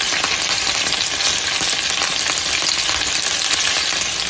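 Chicken boti kebab pieces on bamboo skewers shallow-frying in oil in a nonstick pan: a steady sizzle with many scattered crackles and pops.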